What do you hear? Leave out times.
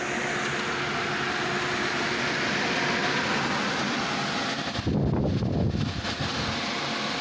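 Belt-driven squirrel cage blower switched on.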